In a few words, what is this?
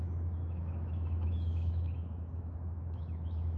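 bird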